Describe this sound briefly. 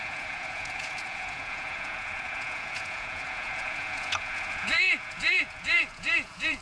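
Wheels of a husky-drawn training rig running steadily over a dirt forest trail, a constant rolling rush.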